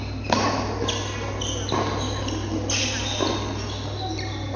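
Badminton rackets hitting the shuttlecock in a doubles rally: about five sharp cracks spaced roughly a second apart, each ringing briefly in the hall, over a steady low hum.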